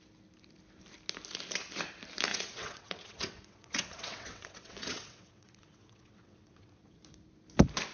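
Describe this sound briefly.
Hands squeezing and pressing sticky floam slime full of foam beads, giving crackling, popping and crinkling sounds. These come in several bursts separated by quiet pauses.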